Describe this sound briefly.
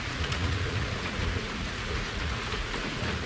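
Steady rain falling.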